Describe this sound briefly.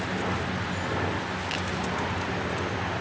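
Outdoor birdsong ambience over a steady low background hum.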